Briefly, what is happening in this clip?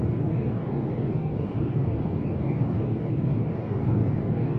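Mercedes-Benz Actros lorry cruising at a steady speed: an even engine drone mixed with tyre and road noise, heard from inside the cab, with a faint hum that comes and goes.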